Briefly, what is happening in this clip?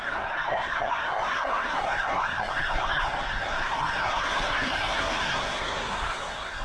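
A vehicle siren sounding a wail that sweeps up and down.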